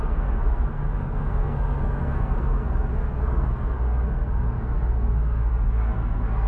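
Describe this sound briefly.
Car driving at moderate speed, heard from inside the cabin: a steady engine drone under tyre and road noise, with the engine note shifting a few times as the car changes speed.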